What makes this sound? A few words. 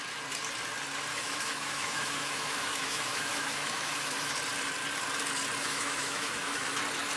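electric motor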